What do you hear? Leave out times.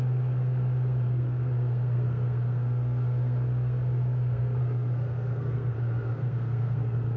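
Motorcycle on the move.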